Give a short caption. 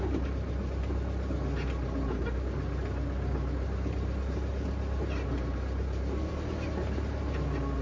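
Motor vehicle engine running steadily while driving along a rough country road.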